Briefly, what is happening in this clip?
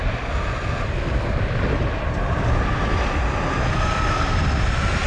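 Electric skateboard riding at speed: wind rushing over the microphone and the rumble of the wheels on asphalt.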